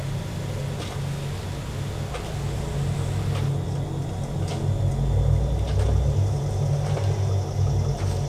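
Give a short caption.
Film soundtrack of a quiet jungle scene played over home theatre speakers: a steady low rumble with a faint layer of insect and jungle ambience and a few light clicks.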